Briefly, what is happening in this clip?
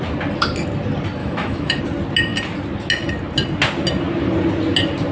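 Metal fork and spoon clinking and scraping against plates while eating, about fifteen light clinks at irregular intervals.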